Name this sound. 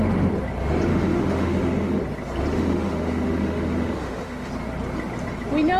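boat engine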